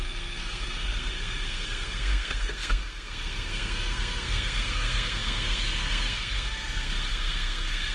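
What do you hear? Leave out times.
Go-kart engine running at racing speed, its pitch rising and falling as the kart brakes and accelerates through the corners. Underneath are a heavy wind rumble on the microphone and a steady hiss from the wet track.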